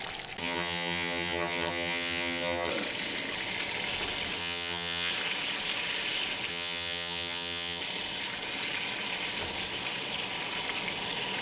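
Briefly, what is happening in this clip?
Striped bass fillets frying in oil in a skillet, a steady sizzle.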